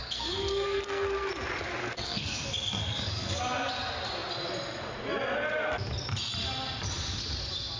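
A basketball bouncing on a hardwood gym floor during play, in several sharp bounces, with players' voices calling out in the echoing gym.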